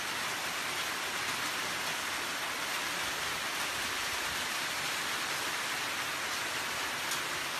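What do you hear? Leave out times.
Steady rain falling, an even hiss with no pauses or letups.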